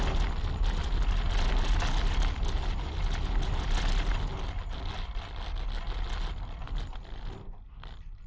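Tram running along its track: a loud, steady rumble with dense rattling of wheels on rails, growing quieter over the last few seconds.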